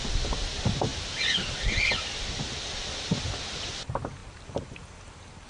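Water lapping and knocking against the hull of an inflatable boat in a steady wind hiss, with two short high chirps a second and a half to two seconds in. About four seconds in it turns quieter, with only an occasional knock.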